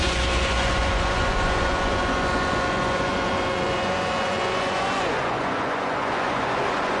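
Onboard sound of an RC plane's 1400KV electric motor and propeller: a steady whine that sags slightly in pitch. About five seconds in, the whine falls away sharply as the motor spins down, leaving the rush of wind over the airframe.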